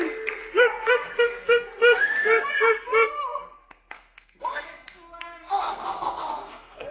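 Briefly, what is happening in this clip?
Spectators laughing loudly: a long, high falling exclamation.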